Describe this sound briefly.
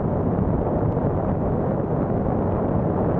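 Steady wind rushing over the microphone of a moving motor scooter, with the scooter's engine and road noise underneath.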